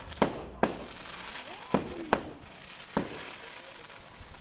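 Aerial fireworks shells bursting: five sharp bangs, in two quick pairs within the first two and a half seconds and a single one about three seconds in.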